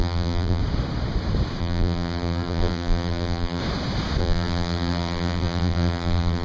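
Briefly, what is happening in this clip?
Steady wind noise on the microphone over the rush of breaking surf.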